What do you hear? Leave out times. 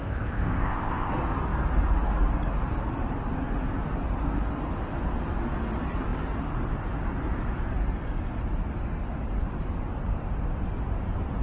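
Road traffic on a wide multi-lane city street.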